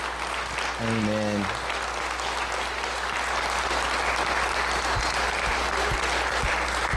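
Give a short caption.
A church congregation applauding.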